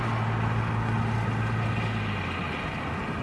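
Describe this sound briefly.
A 1999 BMW Z3's engine pulling the car along on a road test, heard from inside the cabin. Its pitch rises and falls as the car accelerates and shifts.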